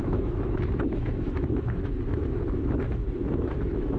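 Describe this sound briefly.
Wind rushing steadily and loudly over the microphone of a bicycle-mounted camera at racing speed in a criterium.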